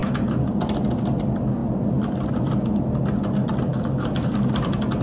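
Typing on a computer keyboard: quick key clicks in short runs with brief pauses between them, over a steady low hum.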